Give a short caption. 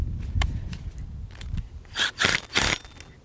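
Steel cable and a wire rope clip clinking and scraping as the clip is slid up against the thimble.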